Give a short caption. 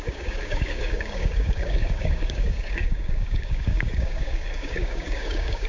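Water rushing and churning as picked up by a camera held underwater, full of bubbling and a heavy low rumble.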